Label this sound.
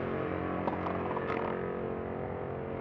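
motor hum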